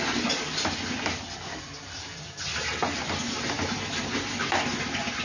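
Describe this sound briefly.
A wooden spatula stirs a thick ground sesame-and-coconut paste in a frying pan, with a wet sizzle and bubbling. A few sharp knocks of the spatula against the pan come through.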